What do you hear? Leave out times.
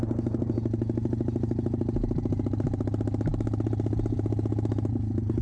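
Off-road motorbike engine running as the bike is ridden over rough gravel ground.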